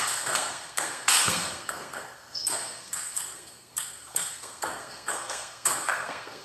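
Table tennis balls clicking off paddles and tables during rallies on two tables, an irregular run of sharp ticks a few times a second, each ringing briefly in a hard-walled hall.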